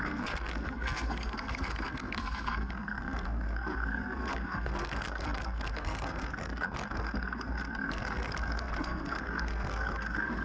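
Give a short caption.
Mountain bike ridden down a rocky singletrack: wind buffeting the bike-mounted camera's microphone in a steady low rumble, with the bike clattering and rattling over bumps throughout.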